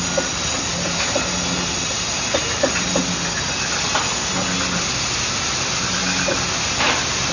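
Industrial band sawmill machinery running with a steady hiss and a hum that comes and goes, with scattered knocks and clacks as a log is handled on the saw's feed table.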